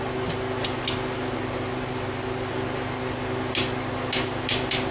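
Click-type torque wrench on the camshaft sprocket bolts of a Chevy 350 small-block V8. There are two faint clicks about a second in, then a quick, uneven run of sharp metallic clicks near the end. The wrench's click signals that the bolt has reached its set torque. A steady low hum runs underneath.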